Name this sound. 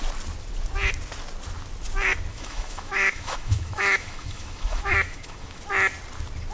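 duck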